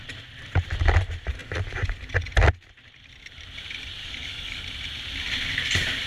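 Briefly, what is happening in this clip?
Bobsled running down an ice track.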